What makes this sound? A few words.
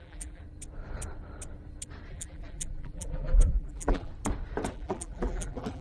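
ticking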